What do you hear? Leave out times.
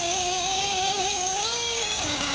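Nitro radio-controlled car's small glow-fuel engine running, its pitch rising and falling again and again as the throttle is worked. The engine is not yet tuned.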